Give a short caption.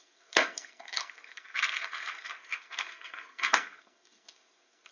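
Items being handled and set down on a tabletop.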